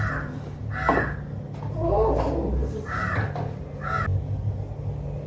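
Crows cawing, four calls in two pairs, over a steady low hum, with a short knock about half a second in.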